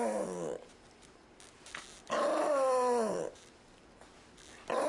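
A small lap dog growling in three drawn-out bouts, each about a second long and falling in pitch, while it is being handled and patted on the head.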